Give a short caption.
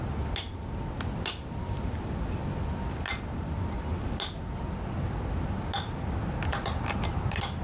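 Sharp clicks of flakes snapping off the edge of a Texas tabular flint blade under a copper-tipped pressure flaker, during finishing pressure flaking.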